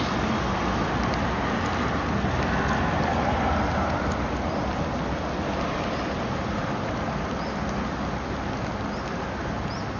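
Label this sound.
rain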